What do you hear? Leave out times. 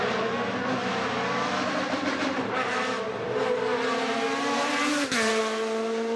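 Racing car engines at high revs climbing a hillclimb course: the pitch rises steadily under full throttle and drops sharply at each upshift, several times over.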